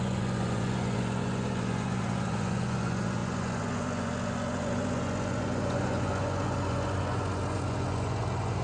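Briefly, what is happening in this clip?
Ford 3630 tractor's diesel engine running steadily while it pulls a Shaktiman rotavator tilling the soil.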